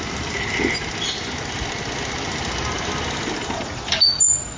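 Motor scooter running at low speed as it pulls up and stops, with a couple of sharp clicks and a short high squeak near the end as it is parked.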